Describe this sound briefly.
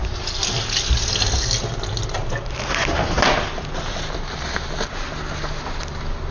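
Handling noises around a steel exam table.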